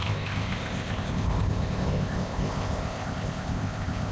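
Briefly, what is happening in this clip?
Kubota DC-60 combine harvester's diesel engine and machinery running steadily under a constant drone.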